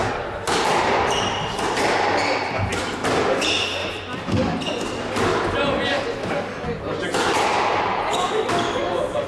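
Squash rally: the ball struck by rackets and cracking off the court walls, a sharp echoing hit roughly every second, with short squeaks of sneakers on the hardwood floor in between.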